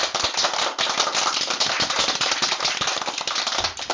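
Crowd applause: many hands clapping densely and steadily.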